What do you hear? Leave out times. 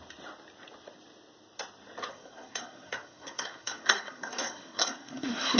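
Wet, pulped newspaper being squashed and packed by hand into a metal paper-log press, with scattered clicks and knocks from the metal box and its lever handles as they are swung over the top.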